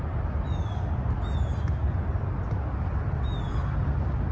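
Steady low rumble of wind on the microphone, with a bird giving short downward-sliding calls three times and one sharp thud about two seconds in, like a soccer ball being kicked.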